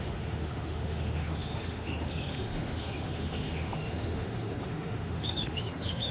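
Steady splashing of water pouring from a miniature pump's outlet pipe into a small pool, with short bird chirps over it. A brief voice-like exclamation starts at the very end.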